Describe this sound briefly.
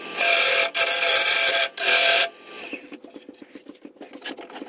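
A gouge cutting a spinning eucalyptus burl bowl blank on a wood lathe: a loud, hissing, scraping cut made in a run of passes, each broken off sharply as the tool comes off the wood.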